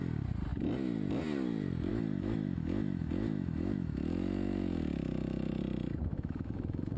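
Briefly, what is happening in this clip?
2016 Kawasaki KX250F four-stroke single-cylinder dirt bike engine, recorded onboard.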